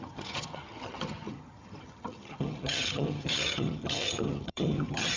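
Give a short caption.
Hand ratchet wrench turning a nut on the rear axle.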